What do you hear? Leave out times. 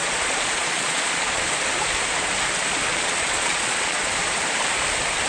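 Shallow rocky stream rushing and splashing steadily over a small cascade between boulders.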